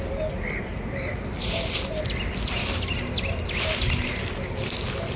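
Green fodder stalks being cut by hand: a run of short, crisp rustling swishes with a few sharp snicks, starting about one and a half seconds in.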